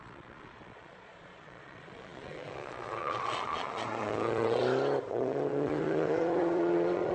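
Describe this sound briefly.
Mini Cooper hillclimb race car accelerating hard out of a hairpin and up the hill, its engine note rising.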